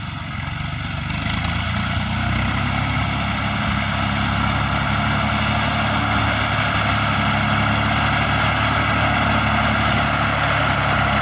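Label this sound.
tractor engine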